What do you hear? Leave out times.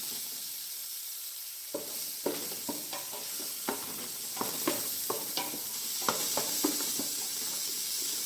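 Chopped onion and garlic frying in olive oil in a metal pot, sizzling steadily as the onion softens. A spoon scrapes and knocks against the pot as it stirs.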